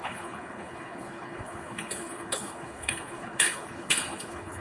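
Eating noises: a metal fork and spoon clink against a plate of noodles several times, the sharpest about three and a half seconds in, over a faint steady hum.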